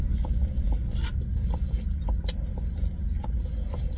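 A person chewing and eating, with many small, irregular clicks and mouth noises, over a steady low hum inside a car cabin.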